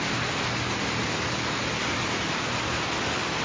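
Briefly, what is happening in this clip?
Steady rushing noise with no breaks or distinct events, with a faint low hum underneath.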